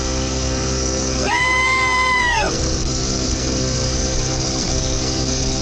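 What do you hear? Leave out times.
Motorboat engine running at speed, a steady hum over the rush of water from the wake.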